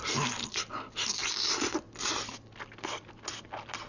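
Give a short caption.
A person biting and chewing crunchy food.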